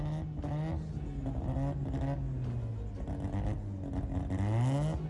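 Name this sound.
car engine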